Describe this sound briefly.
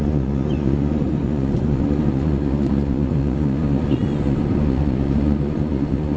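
Steady low roar of an airliner's jet engines and rushing air, heard inside the passenger cabin in flight.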